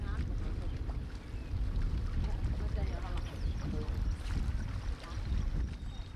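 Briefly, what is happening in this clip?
Steady low rumble of wind buffeting the microphone, over the wash of waves on a rocky lakeshore.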